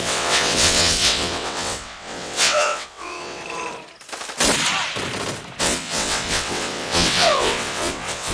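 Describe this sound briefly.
Heavy, near-continuous automatic-weapon gunfire.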